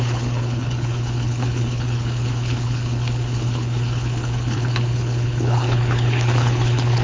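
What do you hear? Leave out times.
Steady low electric hum of a kitchen cooking appliance running while food cooks.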